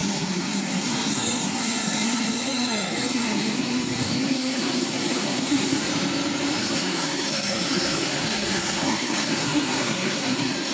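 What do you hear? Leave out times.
Gas turbine engine of an MTT Y2K turbine superbike (a Rolls-Royce Allison 250) running with a continuous high whine that slowly drifts in pitch, over a steady low hum.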